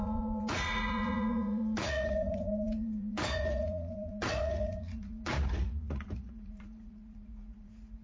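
Five revolver shots about a second apart, each followed by the steel targets ringing on with a long clang. After the last shot come only faint small clicks and handling noises.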